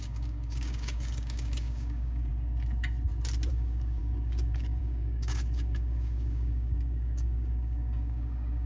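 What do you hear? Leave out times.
Clear plastic card sleeve crinkling in short bursts as a trading card is handled into it, over a steady low hum.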